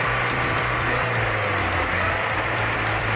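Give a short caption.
Mitsubishi Canter truck's diesel engine running.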